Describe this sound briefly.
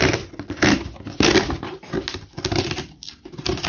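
Plastic mailer wrapping and cardboard packaging being handled and pulled apart by hand: irregular crinkling and rustling with tearing, in bursts broken by a few short pauses.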